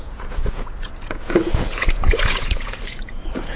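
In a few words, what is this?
water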